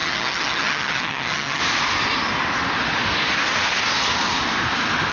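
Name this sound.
vehicle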